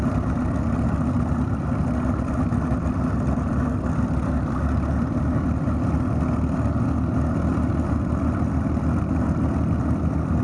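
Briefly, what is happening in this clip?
Two P-51 Mustangs' V-12 piston engines idling together on the ground, propellers turning, a steady deep rumble with no change in speed.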